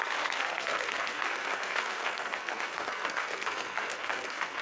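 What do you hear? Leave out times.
An audience applauding loudly, many hands clapping together.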